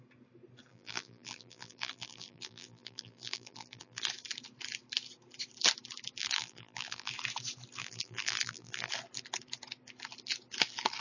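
Silver foil wrapper of a trading-card pack being peeled and torn open by hand: dense, irregular crinkling and crackling that starts about half a second in and stops shortly before the end.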